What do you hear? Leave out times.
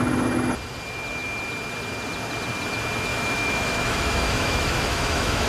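Mi-8 military helicopter in flight: the steady rush of its twin turboshaft engines and rotor, with a high turbine whine. It comes in several segments that change abruptly in tone and loudness.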